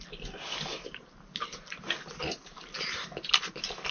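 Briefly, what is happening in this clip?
A person eating noodles from a steel bowl with a spoon: irregular slurps and chewing, with the spoon knocking and scraping against the bowl.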